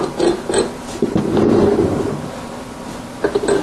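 Cast steel bench vise being handled on its swivel base: a few light metal clicks from the base lockdown handle, then a short soft scraping as the vise turns on the base.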